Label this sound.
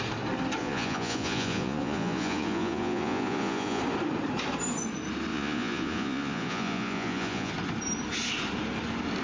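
garbage truck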